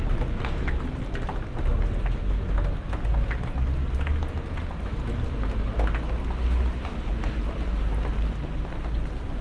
berlin, friedelstraße: unter baugerüst - the city, the country & me: under a scaffold
the city, the country & me: july 7, 2012
99 facets of rain
Berlin, Germany, 19 July